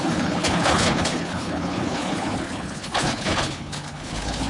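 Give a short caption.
WhiteGMC garbage truck's Cummins L10G natural-gas engine revving hard while the Amrep Rail Arm automated side loader works.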